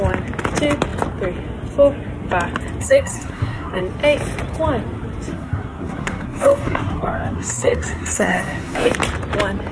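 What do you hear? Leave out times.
Color guard flag being worked through a routine: the silk swishing and flapping, with frequent sharp knocks and clicks as the metal pole is handled and caught. A voice is heard faintly in between.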